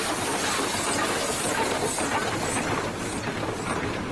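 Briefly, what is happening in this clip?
Two-foot-gauge SAR Class Ng15 steam locomotive under way.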